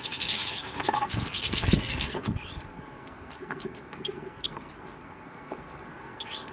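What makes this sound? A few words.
goldfinch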